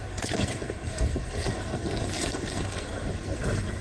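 Soft rustling of a new cotton quilt being handled, shaken out and pulled over, with a sharp click about half a second in.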